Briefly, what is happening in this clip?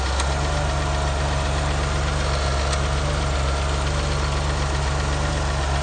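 Citroen XM engine idling steadily while its hydraulic system bleeds after accumulator sphere replacement, with a wavering whine coming and going.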